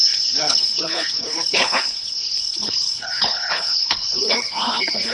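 Crickets chirring in a steady high-pitched drone, with voices talking faintly in the background and a few short clicks.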